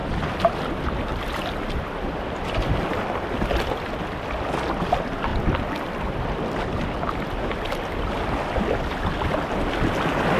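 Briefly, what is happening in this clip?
Sea water sloshing and splashing against a Stellar S18 G2 sea kayak's hull as it is paddled through light chop, with paddle blades dipping and wind buffeting the microphone.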